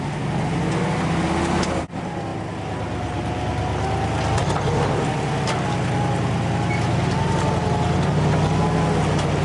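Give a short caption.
A 1950s Ford 4x4 pickup's engine running steadily as the truck crawls along a rough, rocky trail, its note rising and falling with the throttle.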